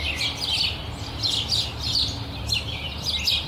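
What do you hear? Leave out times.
Birds chirping.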